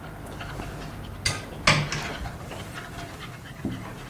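Wooden spoon stirring cocoa powder into oat milk in a saucepan, mixing it smooth so no lumps form: a soft, uneven swishing, with two sharp clicks about one and a half seconds in and another near the end.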